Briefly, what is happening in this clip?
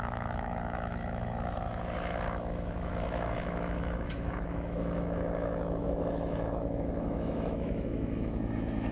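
Small propeller aircraft flying low overhead.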